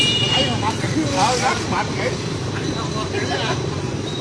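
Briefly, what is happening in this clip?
People's voices talking over the steady drone of motorbike engines in street traffic.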